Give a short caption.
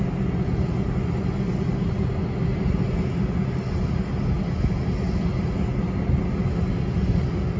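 Diesel-electric freight locomotives idling with a steady low rumble.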